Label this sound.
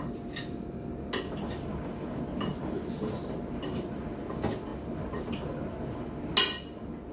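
utensils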